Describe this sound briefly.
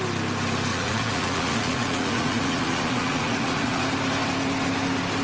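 Riding lawn mower engine running steadily.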